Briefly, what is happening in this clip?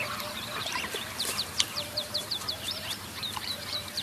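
Several birds calling together: quick runs of short, high chirps over a lower call repeated again and again.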